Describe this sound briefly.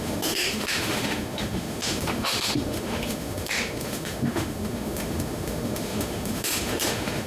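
Kitchen shears snipping and cracking through red king crab leg shells: irregular sharp cracks and crunches, some in quick clusters, against a faint steady background.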